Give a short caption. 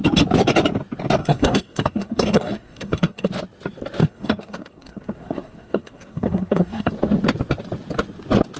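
Steel parts of a miniature-railway riding car clinking and knocking by hand as wheels, axles and suspension units are fitted to the frame, with many short irregular clicks and some handling rustle.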